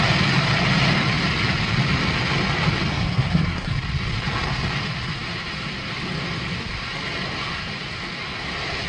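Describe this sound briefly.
A single Raptor rocket engine (SN29) firing during Starship SN6's 150-metre hop.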